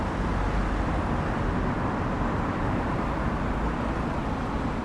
Shaftesbury Square
I learned that they call this junction the “Golden Mile” due to the amount of the surrounding working-class areas, connection to main streets, and the percentage of restaurants or pubs connected to it. Perhaps this is why it felt uneasy when I began the recordings in March and there was no one around because everyone was told to be home and this area would usually have a larger number of the population surrounding or walking about. Returning to this spot after all these months felt like almost nothing had happened, that we just skipped 6-months of lockdown and everyone returned to what they were doing before that. Traffic, people, restaurants, pubs, they were all there and functioning again. I could not tell in this particular moment that anything had happened to Belfast.
Northern Ireland, United Kingdom, August 2020